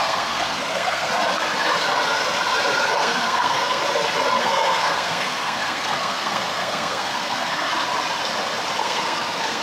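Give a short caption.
Water pouring through a sluice opening in a mill weir, a steady rushing splash.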